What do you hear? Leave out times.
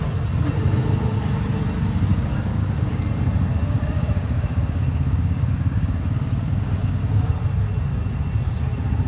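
Steady low background rumble.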